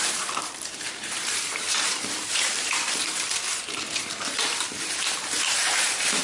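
Close-miked chewing and biting into stewed lamb on the bone: a string of irregular short mouth clicks.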